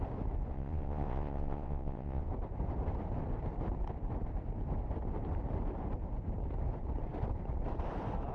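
Loud, steady wind rush on a jockey's helmet-mounted GoPro microphone at racing gallop speed. A man's voice shouts over it in the last second.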